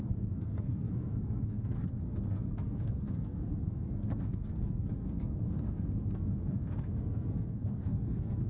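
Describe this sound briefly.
Cabin noise inside an Airbus A340-300 on final approach: a steady low rumble of its four CFM56 engines and the airflow over the extended flaps, with now and then a faint rattle.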